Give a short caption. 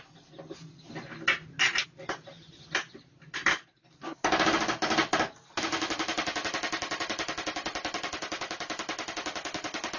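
Small metal rifle parts clicking, scraping and knocking as they are fitted by hand with pliers and a screwdriver.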